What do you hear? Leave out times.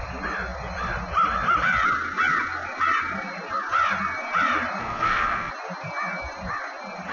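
A group of crows cawing repeatedly, many harsh calls in quick overlapping runs with only brief gaps. A few short, thin whistled notes are mixed in.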